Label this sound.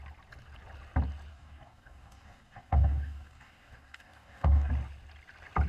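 canoe hull slap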